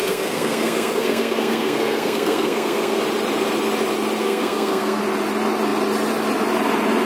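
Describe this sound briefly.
Tata Hitachi EX200LC excavator's diesel engine running steadily as the machine digs and lifts wet mud with its bucket.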